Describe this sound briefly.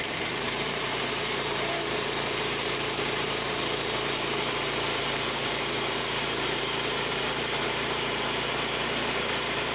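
Small air-cooled engine on a portable bandsaw mill running at a steady speed, with no change in pitch as the saw head is cranked slowly toward the log.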